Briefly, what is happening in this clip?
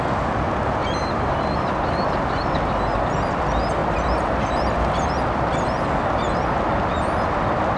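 Many gulls calling in short high cries, scattered through a steady din of city traffic.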